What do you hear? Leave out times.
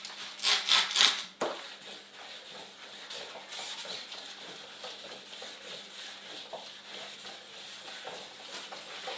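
Hand wet-sanding of a painted car bumper with 1200-grit wet sandpaper: quick back-and-forth rasping strokes of the wet paper on the paint.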